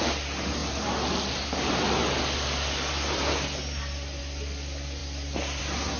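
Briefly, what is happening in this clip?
Carpet-cleaning extraction machine running with a steady hum, and the cleaning wand hissing with suction and spray in repeated passes over the carpet.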